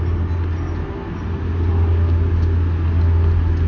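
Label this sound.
traffic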